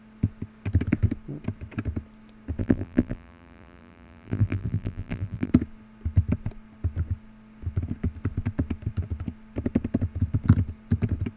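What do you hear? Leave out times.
Typing on a computer keyboard: fast runs of keystroke clicks broken by brief pauses, over a steady low hum.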